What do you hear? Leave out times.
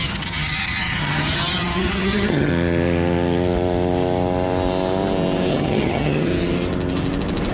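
Husqvarna electric mini dirt bike's motor whining, its pitch rising and falling with speed.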